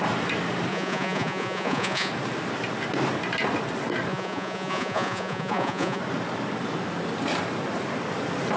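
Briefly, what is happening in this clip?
Scattered sharp metallic clinks and taps, typical of tools working a red bean cake griddle at a street stall, over a steady background of street and traffic noise.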